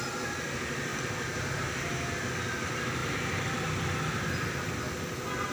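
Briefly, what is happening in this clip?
Steady background din of a busy auto repair shop.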